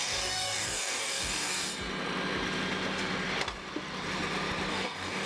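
Shopsmith Mark V table saw running with its blade cutting through a wooden board. There is a steady motor and blade whine, and the sound changes about one and a half seconds in.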